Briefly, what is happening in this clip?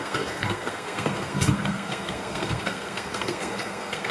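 Model diesel multiple units running on layout track: light, irregular clicking of wheels over rail joints over a faint steady hum.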